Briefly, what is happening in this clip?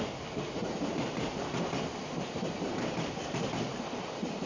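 Electric commuter train running on track.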